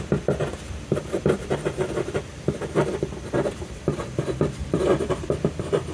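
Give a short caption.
Broad-nib fountain pen (TWSBI Diamond 580) writing on paper: faint scratching and small ticks of the nib strokes in quick runs.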